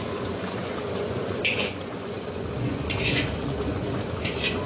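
Beef mince and marrow bones simmering and bubbling in a watery gravy in a karahi, the water still cooking off before the meat is fried. A metal spatula scrapes the pan three times, about a second and a half apart.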